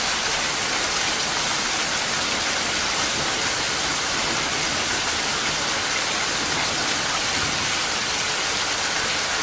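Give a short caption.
Heavy rain falling steadily and splashing on a wet surface.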